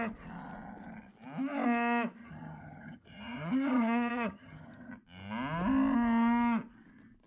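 Cattle mooing: the end of one call, then three long moos a second or so apart, each rising quickly and then held steady, the last one the longest.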